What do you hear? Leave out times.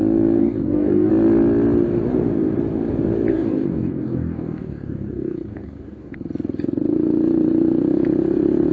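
Enduro dirt bike engine, heard from the rider's own bike, revving up and down as it climbs a rough dirt trail.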